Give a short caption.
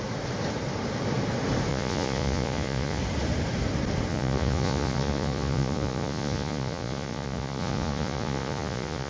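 Sea waves breaking and washing over concrete tetrapod blocks and rocks.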